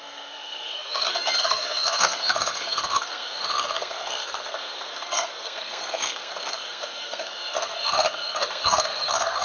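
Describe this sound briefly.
Electric hand mixer running, its beaters whipping heavy cream and powdered sugar in a glass bowl, with a steady motor whine and the rattle and clicking of the beaters against the bowl.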